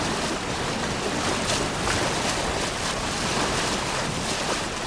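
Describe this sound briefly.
Steady rushing outdoor noise, like wind on the microphone.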